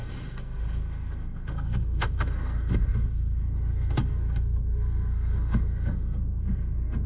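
Fiat 500 cabin sound while driving slowly over cobblestones: a steady low rumble with scattered sharp knocks and rattles, and a brief squeak just after the start.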